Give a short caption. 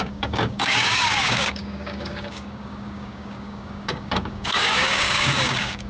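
Ford Transit Connect's engine running steadily with a few brief surges as the van is driven up onto wheel ramps.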